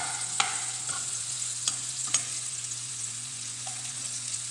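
Bitter gourd slices sizzling in hot oil in a non-stick frying pan while a spatula stirs and turns them. There are four sharp clacks of the spatula against the pan in the first half.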